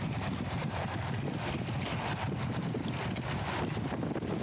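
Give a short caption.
Strong wind buffeting the microphone, a steady low rumbling noise throughout.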